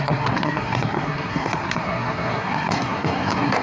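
Footsteps through long grass: irregular crackling and rustling clicks over a steady background hiss.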